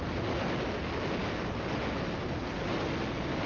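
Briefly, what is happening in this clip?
Strong wind from a nearby tornado rushing steadily over the microphone.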